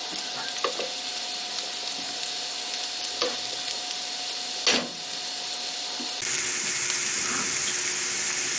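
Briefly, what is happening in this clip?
Sliced onions sizzling in butter and oil in a nonstick frying pan, stirred with a wooden spoon that scrapes and clicks against the pan. Three sharp knocks stand out.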